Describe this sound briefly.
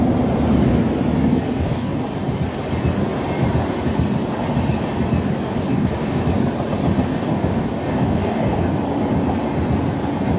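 Express passenger train behind a WAP-7 electric locomotive passing close at full speed.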